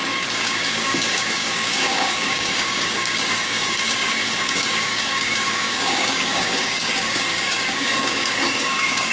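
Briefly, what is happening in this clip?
Two small battery-powered TT gearmotors (DC motors with plastic reduction gearboxes) whirring steadily as they drive 3D-printed dancing robots. Their rocking plastic bodies, arms and heads add many light, irregular clicks.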